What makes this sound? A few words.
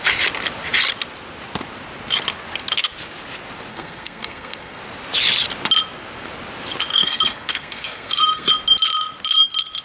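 tent poles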